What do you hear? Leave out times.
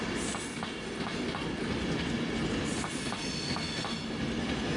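Virgin Trains Class 390 Pendolino electric train running through the station, its wheels squealing in high thin tones on the curving track, with irregular clicks and clacks as the bogies cross rail joints and points.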